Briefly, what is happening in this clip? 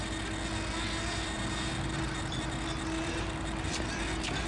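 Outdoor background noise.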